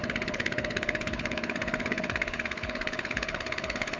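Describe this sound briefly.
Single-cylinder diesel engine of a two-wheel power tiller (walking tractor) running steadily with an even low chugging, as it hauls a loaded rice trailer through soft mud.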